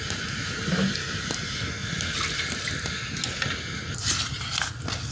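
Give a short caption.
Wood campfire crackling, with irregular sharp pops and snaps over a faint steady hiss. A few soft low thumps.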